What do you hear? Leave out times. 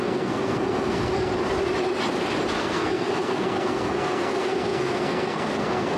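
BNSF intermodal freight train rolling past at a steady speed: the wheels of its trailer-carrying flatcars and double-stack well cars running on the rails, with a steady rumble, a constant hum and a clickety-clack over the joints.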